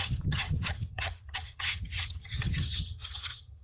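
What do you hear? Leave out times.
Close, irregular rustling and crackling from handling right at the microphone, as it rubs against denim and a nylon net bag, with a few dull thumps.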